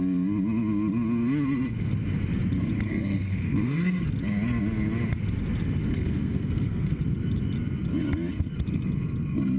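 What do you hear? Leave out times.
Kawasaki KX two-stroke motocross bike engine revving hard and easing off again and again as it is ridden round a dirt track.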